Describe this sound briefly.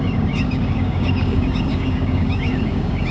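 Steady low drone of the passing crew transfer vessel's engines.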